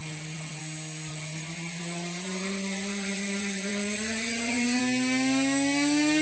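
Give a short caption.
Brushless RC motor spinning a propeller on a thrust test stand.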